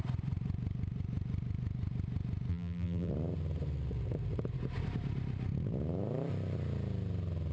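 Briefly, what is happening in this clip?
A 2005 Subaru WRX's turbocharged flat-four heard at the tip of its Agency Power turbo-back exhaust.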